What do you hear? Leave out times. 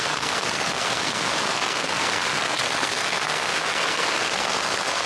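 Heavy rain pouring down steadily, a constant even hiss of rainfall.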